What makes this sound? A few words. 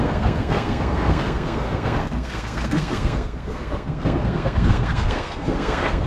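wind and waves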